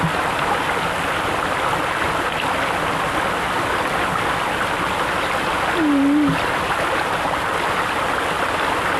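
Steady trickle of creek water, with a brief murmured voice about six seconds in.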